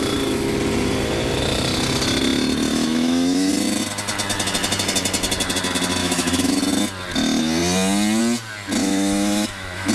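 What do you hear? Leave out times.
Kawasaki KX85's two-stroke single-cylinder engine being ridden.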